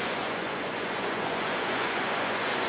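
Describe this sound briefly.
Steady rushing of wind and water aboard a moving river boat, with wind on the microphone.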